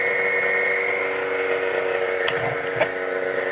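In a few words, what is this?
snowmobile engine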